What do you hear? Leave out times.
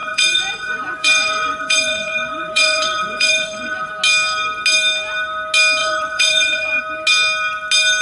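A single church bell tuned to E-flat, cast by Fratelli Barigozzi of Milan, swung full circle in the Italian 'a distesa' manner.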